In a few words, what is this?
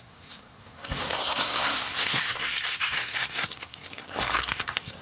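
paper napkin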